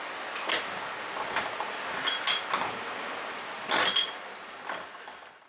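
A lathe tool bit being run in and out of a metal pulley's bore to cut a keyway by hand: scraping cutting strokes with sharp metallic clicks, the strongest about 0.5, 2.3 and 3.5 seconds in. The sound fades and cuts off near the end.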